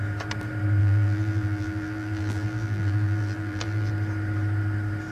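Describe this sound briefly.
A steady low mechanical hum with faint steady higher tones, broken by a few sharp clicks of plastic toy pieces being handled.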